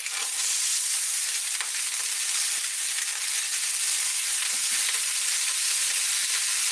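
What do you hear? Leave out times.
Diced Spam sizzling hard in a hot frying pan, starting abruptly as it is tipped in. The frying goes on as kimchi and rice are added and stir-fried with a spatula, with light scrapes in the pan.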